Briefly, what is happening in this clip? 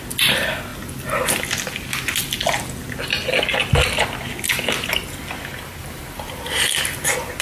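Close-miked eating: biting into and chewing sauce-coated shrimp and other seafood, with wet, sticky mouth sounds and scattered sharp crunches and clicks.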